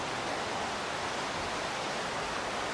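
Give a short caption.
Steady rush of whitewater rapids on the Brenta river's slalom course.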